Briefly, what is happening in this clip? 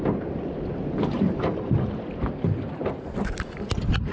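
Small boat drifting: water slapping and lapping against the hull, with scattered knocks and wind on the microphone.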